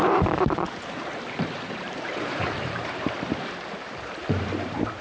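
A steady wash of lake water with wind on the microphone. A short, loud burst of clattering noise comes in the first second, and a low hum joins near the end.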